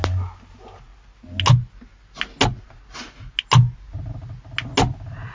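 Sharp mechanical clicks, about seven spread irregularly over six seconds, several with a dull thud beneath them, from the switch-and-actuator rig fitted to a McHale Fusion 2 baler control box for remote bale ejection.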